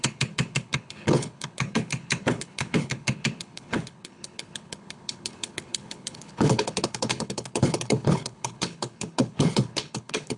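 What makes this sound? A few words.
tapping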